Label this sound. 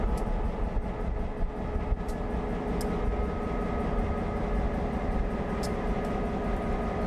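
diesel locomotive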